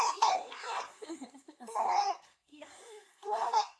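Baby laughing in three bursts, near the start, about two seconds in, and shortly before the end.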